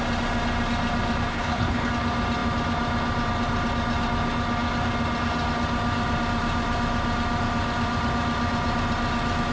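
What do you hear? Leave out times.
Large combine harvester running steadily at full working speed: an even engine and machinery hum with a constant whine on top.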